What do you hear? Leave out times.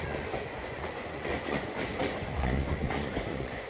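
Passenger train running at speed through a tunnel, heard from an open coach door: a steady, dense rumble of wheels and carriage with repeated knocks from the rails, echoing off the tunnel walls.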